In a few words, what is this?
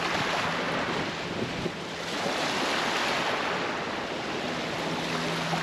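waves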